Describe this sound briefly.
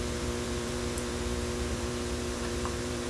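Steady low electrical hum with a few faint ticks.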